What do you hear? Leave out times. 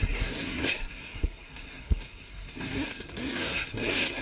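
Two-stroke dirt bike engine revving up and down under riding, its note rising and falling with each burst of throttle, with knocks and clatter from the rough ground.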